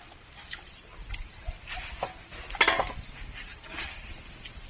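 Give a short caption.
Eating by hand.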